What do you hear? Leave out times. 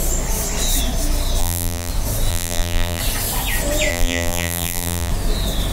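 Small birds chirping.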